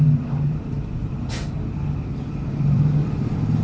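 Motor vehicle engine running, a low steady drone that wavers slightly in pitch, with one short hiss about one and a half seconds in.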